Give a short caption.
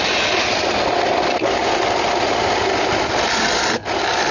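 A hand-held chisel cutting a spinning wooden workpiece on a wood lathe: a steady rasping scrape of the tool on the wood, over the running lathe.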